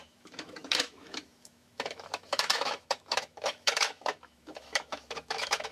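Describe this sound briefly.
Plastic makeup compacts, palettes and tubes clicking and clattering against each other and the glass vanity top as they are handled and put away into a drawer, in bursts of rapid knocks with short pauses between.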